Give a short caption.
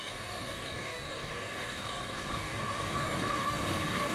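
Container freight train rolling past.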